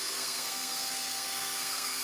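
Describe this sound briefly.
A large wet/dry shop vacuum with a small micro-cleaning nozzle runs steadily, a constant loud hum with a steady whine. It is sucking out the bleach-rinse residue and dirt from the bottom of a window air conditioner.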